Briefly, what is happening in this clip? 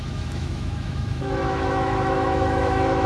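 Union Pacific SD70ACe diesel locomotive sounding its multi-note air horn in separate blasts.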